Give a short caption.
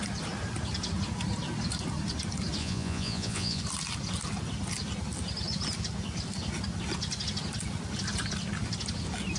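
Snail-eating sounds: snails sucked out of their shells.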